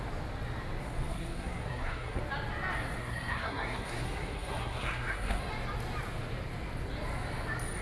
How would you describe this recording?
in the Station hall, Sony PCM D50 + Soundman OKM II